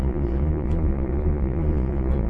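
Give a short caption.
Steady low hum and rumble of a city bus's engine, heard from inside the cabin as the bus stands or crawls in heavy traffic.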